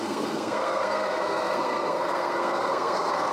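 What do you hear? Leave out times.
Radio-controlled model MAN military truck running, its sound module playing a steady truck diesel engine drone with hardly any bass.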